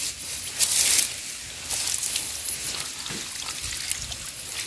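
Shallow pond water splashing and trickling as hands search through mud and water-weed, with a short burst of splashing about a second in.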